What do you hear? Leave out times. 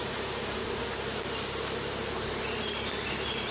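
Honey bees buzzing steadily around an open hive, a colony disturbed by the inspection.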